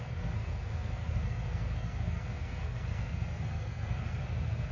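A small fishing boat's engine running steadily under way, a constant low drone with no change in speed.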